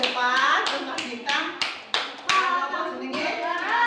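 A run of irregular hand claps from a group of people, loudest over the first two and a half seconds, with young children's voices calling out over them.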